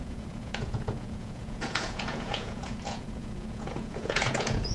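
Irregular light taps and clicks, some in small clusters, over a steady low hum.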